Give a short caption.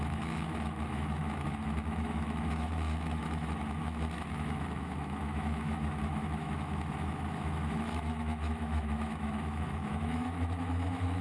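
F450 quadcopter's brushless motors and propellers buzzing steadily.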